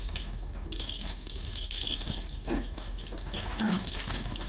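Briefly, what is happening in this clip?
Small Pomeranian–Chihuahua mix dog making short, scattered vocal sounds among light taps and scuffles as it plays.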